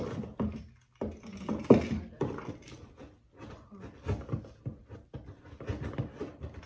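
A large cardboard box being worked open by hand: irregular scraping, ripping and knocking on the cardboard, loudest at the very start and again about two seconds in.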